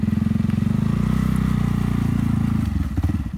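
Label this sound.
motorcycle engine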